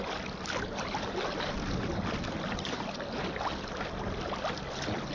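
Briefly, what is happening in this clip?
Water splashing and lapping around a sit-on-top kayak as it is paddled on a calm sea, with small irregular splashes from the paddle blades and some wind on the microphone.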